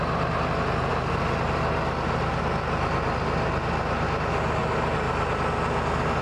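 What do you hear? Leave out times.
John Deere 8410 tractor's six-cylinder diesel engine running steadily.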